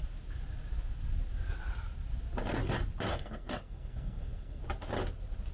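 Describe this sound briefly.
Irregular metallic clinks and knocks as metal fittings (hinge, bolts, scaffold tube) are handled and worked together.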